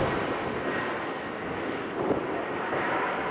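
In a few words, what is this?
airliner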